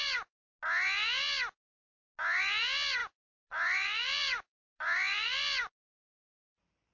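One recorded animal call, rising then falling in pitch, played five times over in identical copies just under a second long with short gaps, then it stops.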